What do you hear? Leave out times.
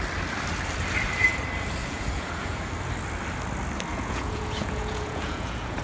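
Steady low rumble of city street traffic.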